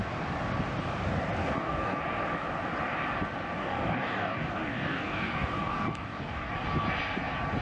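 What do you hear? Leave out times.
Jet airliner on final approach, its turbofan engines giving a steady rumble and whine.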